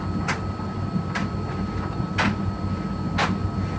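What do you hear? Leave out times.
Electrolux front-loading washing machine running a cotton wash.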